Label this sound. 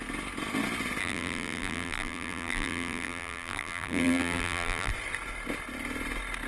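motorcycle engine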